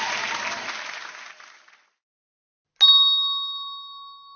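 Applause fading out, then about three seconds in a single hand bell struck once, ringing with a clear tone that dies away.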